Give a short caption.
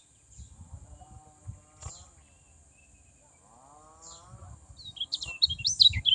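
Lemon-bellied white-eye (kecial kuning) singing: rapid, high twittering phrases in three bouts.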